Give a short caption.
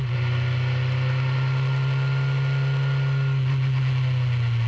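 A Formula 2000 single-seater's engine heard from the cockpit, running at steady revs.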